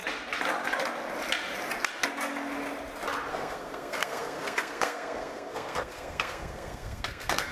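Skateboard rolling on concrete: wheel rumble with scattered sharp clicks and knocks from the board, the rumble growing louder in the last two seconds.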